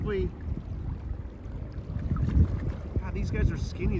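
Wind buffeting the microphone in an uneven low rumble over the steady wash of a shallow river, with a short falling vocal sound right at the start and faint voices near the end.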